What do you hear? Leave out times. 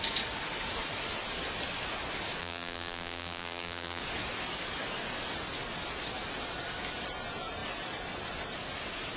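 Ambient bird chirps.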